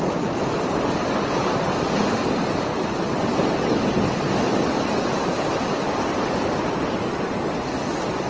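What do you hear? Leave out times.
Heavy surf of a rough, stormy sea.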